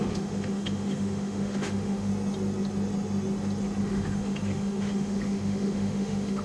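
Ice maker humming steadily, with a low throb pulsing a few times a second and faint scattered ticks and drips, during its defrost cycle as the ice on the warming evaporator thaws.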